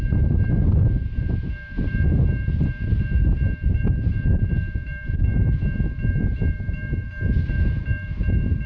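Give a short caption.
Victorian Railways R class steam locomotive R707 working a passenger train past, a heavy low rumble throughout.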